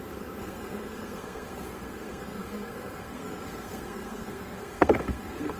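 Honeybees buzzing steadily around an open hive. About four and a half seconds in, two sharp knocks of wood on wood from the hive's wooden frame and box being handled, followed by a few lighter clicks.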